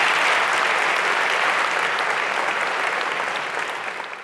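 Audience applauding, slowly dying down and fading out near the end.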